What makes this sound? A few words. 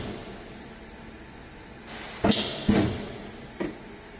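stamping press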